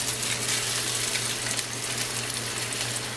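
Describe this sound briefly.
Hot oil in a wok sizzling as a square block of food is laid into it with chopsticks.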